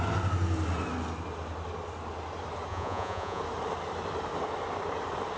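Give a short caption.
A WDP-4 diesel locomotive sounds a short horn blast.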